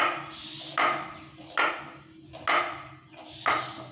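Kitchen knife slicing a shallot on a wooden cutting board: five sharp knocks of the blade striking the board, about one a second, each dying away quickly.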